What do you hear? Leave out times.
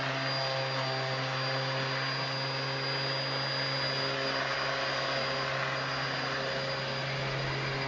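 Ryobi electric rotary lawn mower running, a steady motor hum with the whir of the spinning blade.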